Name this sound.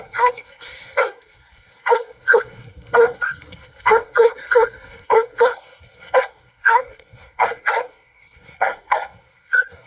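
dog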